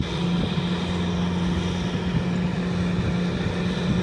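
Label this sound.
tractor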